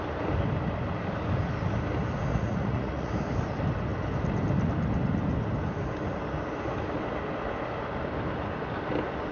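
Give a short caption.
Segway Ninebot Max G2 electric kick scooter riding along the trail: steady rolling noise from the tyres, with wind rumbling on the microphone in gusts that swell and fade. A faint steady whine runs underneath.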